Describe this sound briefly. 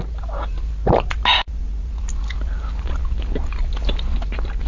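Close-miked biting and crunchy chewing of a frozen ice cream bar: irregular crisp crunches and wet mouth sounds.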